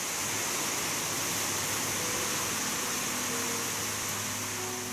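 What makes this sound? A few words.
rushing noise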